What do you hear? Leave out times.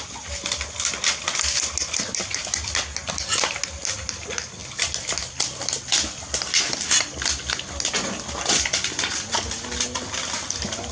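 Puppies and adult dogs eating together from food bowls: many rapid, overlapping mouth clicks and smacks.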